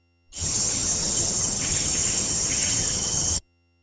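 Dense, steady, high-pitched chorus of Amazon rainforest insects, cutting in about half a second in and stopping abruptly shortly before the end.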